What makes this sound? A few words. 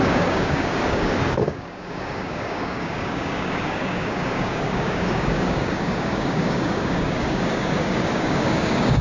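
ambient noise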